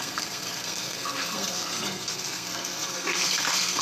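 Pasta sizzling in a hot pan, with a few light taps near the start. About three seconds in a wooden spatula starts stirring and scraping the pasta around the pan, and the sizzle gets louder.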